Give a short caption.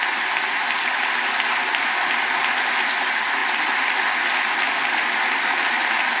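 Members of the US Congress giving a standing ovation.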